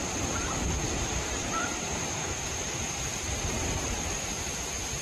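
Steady high-pitched drone of insects singing in a brushy field, with a low wind rumble underneath and two brief faint chirps early on.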